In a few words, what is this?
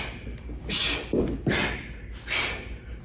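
breathing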